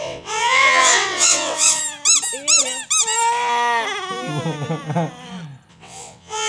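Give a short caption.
Infant crying in a pool.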